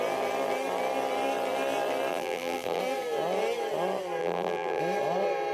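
Chainsaw revved hard, held at high revs at first, then from about halfway blipped up and down about twice a second.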